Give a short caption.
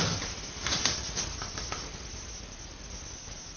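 Mostly quiet, with a few light taps and clicks of plastic paint cups and a wooden stir stick being handled and set down on plastic sheeting, about four in all, with a faint steady high hiss underneath.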